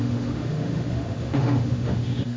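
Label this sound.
plastic bag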